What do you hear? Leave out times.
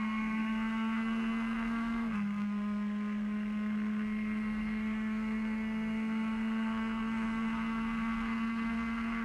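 Onboard sound of a road-racing kart's two-stroke engine at high revs.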